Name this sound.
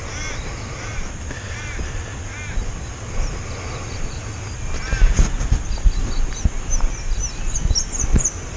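bird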